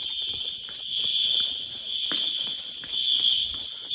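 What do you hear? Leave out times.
Fire alarm horn strobes of a school's fire alarm system sounding in alarm.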